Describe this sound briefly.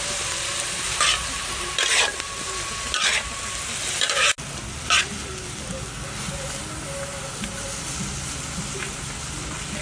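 River shrimp and sliced luffa gourd sizzling in a wok while being stir-fried.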